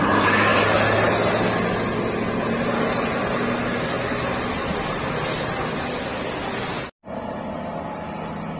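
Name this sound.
truck engine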